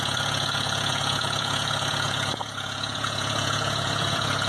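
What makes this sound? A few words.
tractor engine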